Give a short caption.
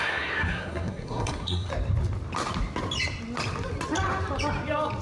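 A badminton doubles rally in a large, echoing hall: several sharp racket-on-shuttlecock hits and footfalls on the wooden floor.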